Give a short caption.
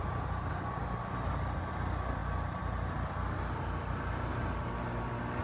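Snowmobile engine running steadily under way.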